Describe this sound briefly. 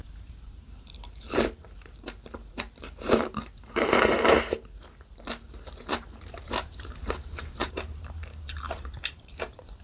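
Close-miked eating: crisp crunching and chewing of bean sprouts and young radish kimchi in spicy bibim noodles, broken by a few longer, louder slurps of noodles.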